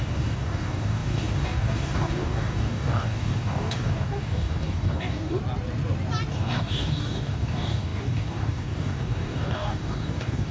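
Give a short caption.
Steady low rumble of outdoor street-market background noise, with faint scattered voices.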